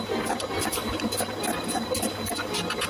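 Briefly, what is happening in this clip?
Chef's knife dicing carrots on a plastic cutting board.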